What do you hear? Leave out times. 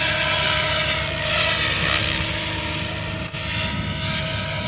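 SAB Goblin 630 electric RC helicopter flying 3D aerobatics. The motor and tail rotor whine steadily while the rotor blades swish, and the pitch and loudness rise and fall in repeated swells as it manoeuvres.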